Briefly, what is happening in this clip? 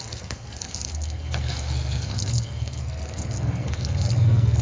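Slotted spatula stirring soft, wet bread halwa in a non-stick kadai: wet squelching with light scrapes and clicks against the pan.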